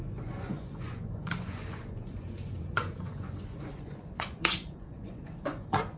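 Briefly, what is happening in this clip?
A plastic spatula tossing cooked penne and pesto in a plastic bowl: soft wet stirring with irregular clicks and knocks against the bowl.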